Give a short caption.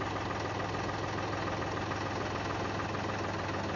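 Tractor engine running steadily while its front loader arm lifts a heavy load on straps.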